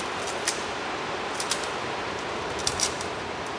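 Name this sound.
knife cutting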